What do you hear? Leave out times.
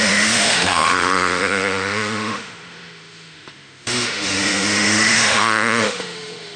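Honda CR480 air-cooled single-cylinder two-stroke dirt bike, bored to 491 cc, ridden hard: the engine revs up and down again and again as it accelerates, shifts and backs off.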